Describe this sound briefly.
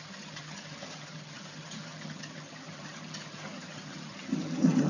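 Steady rain falling.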